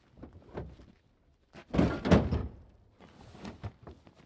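Pickup truck tailgate being lowered open, a burst of loud metal thunks and clunks about two seconds in, with lighter knocks of gear being handled before and after.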